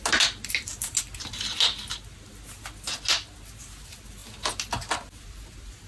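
Small hard dry cat treats being set one by one onto a cake on a paper plate: a scatter of short, sharp clicks and taps. The sharpest come just before two seconds and just after three seconds in, with a few softer ones about five seconds in.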